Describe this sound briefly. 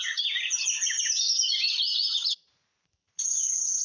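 Birds chirping and singing without a break: many quick high calls and falling whistles overlapping.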